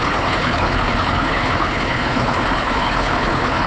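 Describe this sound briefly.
Tractor engine running steadily while the tractor works a silage pit.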